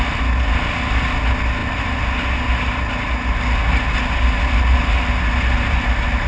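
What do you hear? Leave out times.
A 2009 Kawasaki KLR 650 dual-sport's single-cylinder engine running steadily under way, mixed with heavy wind rumble on the microphone, swelling and easing a little with speed.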